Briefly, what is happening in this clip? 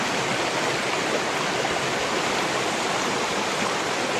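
A flooded river's fast water rushing and churning along the bank in a steady, even rush.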